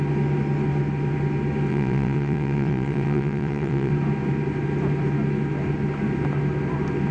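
Steady cabin hum inside a Boeing 787 Dreamliner taxiing on low engine power, with faint steady whine tones above the low drone.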